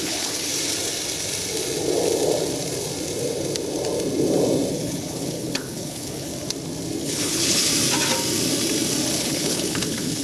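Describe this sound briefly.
Butterflied chicken drumsticks sizzling on the hot grate over a charcoal fire, the sizzle swelling louder in stretches as more pieces are laid down. A few sharp clicks sound over it.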